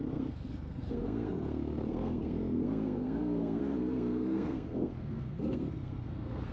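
Motocross bike engine running under throttle, its pitch rising and falling again and again in the middle as the revs go up and down.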